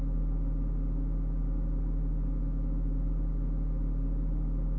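A steady low hum with a faint hiss underneath.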